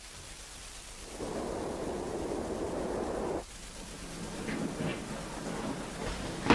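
Rain with a low rumble of thunder, swelling about one and a half seconds in and dipping abruptly a little past halfway before carrying on, with a few short sharp knocks near the end.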